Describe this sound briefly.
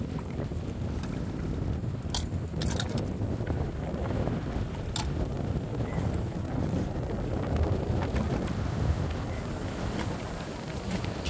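Water splashing and sloshing as hands wash pieces of parrot fish in an aluminium pot, with scattered sharp clicks and splashes. A steady low rumble of wind on the microphone runs underneath and is the loudest part.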